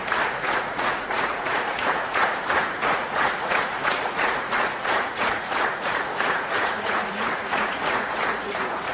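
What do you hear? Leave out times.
Theatre audience applauding.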